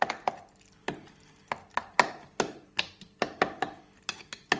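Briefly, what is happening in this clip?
A spoon stirring a wet chopped-vegetable mixture in a clear jug, knocking and scraping against its sides in irregular clinks.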